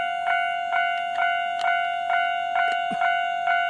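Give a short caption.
Railway level-crossing warning bell ringing in a fast, even repeat of a single tone, the signal that a train is approaching. A low rumble rises and falls underneath for stretches.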